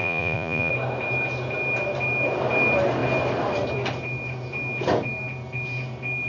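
Door-closing warning beeps of a driverless Budapest metro line 4 train standing at a station: a rapid high beep about twice a second that stops shortly before the end. Under it are a steady low hum and voices, with a single knock about four and a half seconds in.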